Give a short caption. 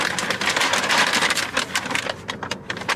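Brown paper takeout bag rustling and crinkling loudly as it is handled and pulled open, a dense run of irregular crackles.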